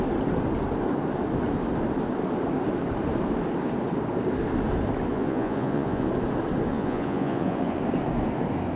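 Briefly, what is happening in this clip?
Fast-flowing river rapids rushing steadily over rocks.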